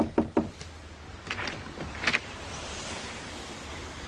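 Four quick knocks on a door in the first half-second, followed by a few fainter clicks and rustles over a steady hiss.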